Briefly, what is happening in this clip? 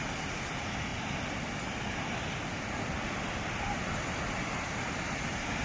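Steady rushing noise of the Darbat waterfalls cascading down the cliff, with wind rumbling on the microphone.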